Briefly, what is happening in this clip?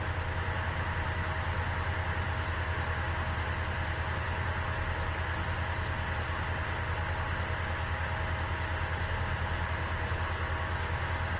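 A steady low hum with a faint thin whine above it, unchanging throughout.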